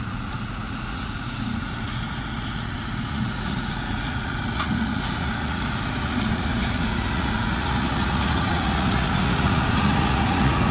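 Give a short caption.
New Holland TD95 tractor's diesel engine running steadily under load as it pulls a CLAAS Quadrant 2200 square baler past.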